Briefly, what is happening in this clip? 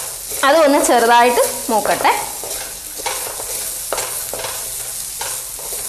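Dried fish, shallots and curry leaves sizzling in oil in a black pan while a wooden spatula stirs and scrapes them round.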